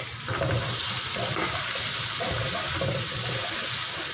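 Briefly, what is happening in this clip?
Sliced red onions sizzling in hot oil in a non-stick wok along with crushed garlic and ginger.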